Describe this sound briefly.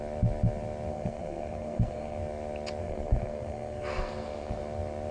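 Steady electrical hum on the recording microphone, with irregular soft low thumps.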